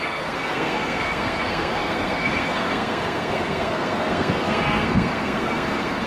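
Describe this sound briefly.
Steady jet noise from a Boeing 777-300ER's GE90 engines as the airliner rolls along the runway, heard from a distance, with a faint high turbine whine.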